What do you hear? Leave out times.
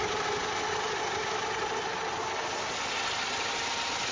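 Miniature live-steam engines running: first a loud steam hiss with a steady high tone.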